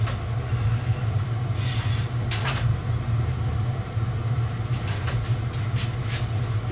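A steady low hum, with scattered clicks and knocks from a barbell being lifted off a power rack: one clear knock about two and a half seconds in and several more a couple of seconds later.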